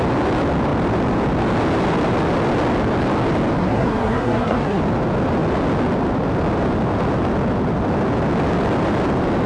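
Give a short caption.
Loud, steady rush of wind and flight noise picked up by an action camera on a Multiplex EasyStar RC model plane in flight.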